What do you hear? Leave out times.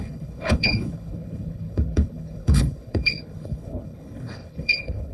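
Bosch front-loading washing machine's control panel beeping as its program dial is turned and its buttons pressed, with clicks and a knock from the dial and buttons.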